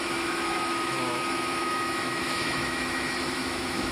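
Steady hum and whir of CNC lathe shop machinery running, with a few held tones over an even noise.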